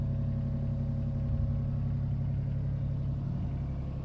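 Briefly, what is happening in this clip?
Small three-cylinder-class diesel engine of a John Deere 26G mini excavator idling steadily.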